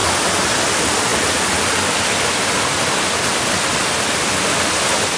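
Water rushing and splashing over rocks in a fast mountain stream, a steady full hiss that fades out near the end.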